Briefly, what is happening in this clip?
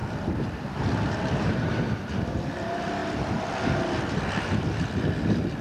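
Diesel engine of heavy demolition machinery running steadily, with wind rumbling on the microphone.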